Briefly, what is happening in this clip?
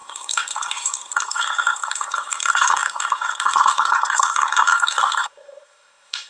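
A countertop drink machine runs a thin stream of water into a porcelain cup over a faint machine hum.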